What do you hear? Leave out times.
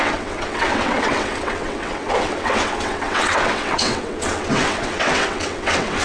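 Scattered knocks, bumps and shuffling of people moving about and handling things in a courtroom, over a low steady hum.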